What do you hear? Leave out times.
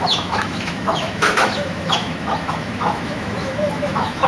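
Chickens clucking.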